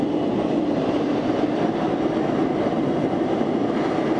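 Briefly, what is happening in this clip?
Large automatic tool change CNC router running with a steady machine hum.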